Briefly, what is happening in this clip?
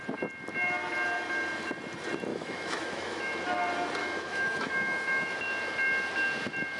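Via Rail passenger train's stainless-steel Budd cars rolling steadily past, wheels clattering and clicking on the rails, with high steady whining tones sounding on and off over the rumble.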